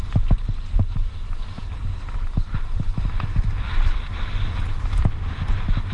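Wind buffeting the microphone over a mountain bike rolling fast down a dusty dirt singletrack, with tyre noise on the loose dirt and frequent irregular knocks and rattles from the bike over bumps.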